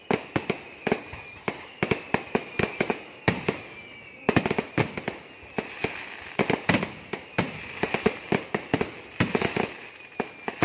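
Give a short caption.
A festival fireworks display.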